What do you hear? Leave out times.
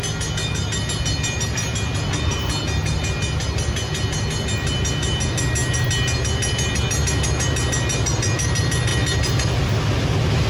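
Approaching CSX diesel freight locomotives: a low engine rumble that grows steadily louder.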